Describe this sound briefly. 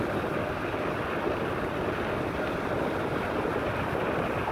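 Steady rushing noise of a vehicle in motion.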